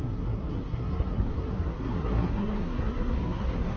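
Semi truck's diesel engine running and tyre noise while driving, heard inside the cab as a steady low noise.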